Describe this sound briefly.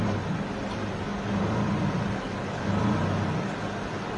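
A vehicle engine idling with a steady low hum that swells and eases a little.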